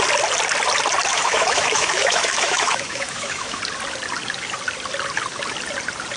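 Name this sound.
stream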